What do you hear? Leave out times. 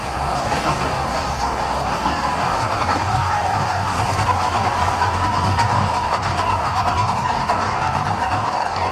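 A boat's outboard motor runs steadily, pushing the boat along.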